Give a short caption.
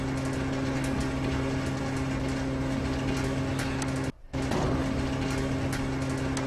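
Simulated motor hum of a Factory I/O turntable roller conveyor driving a box off the turntable, a steady, even drone.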